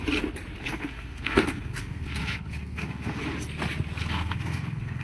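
Short, irregular clicks, scrapes and rustles of live mud crabs being handled, their shells and bound claws knocking together. A low, steady engine hum runs underneath.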